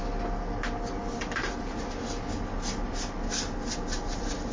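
Salt being shaken over drained boiled potatoes: faint, soft rattling shakes a few times a second, after a couple of light knocks.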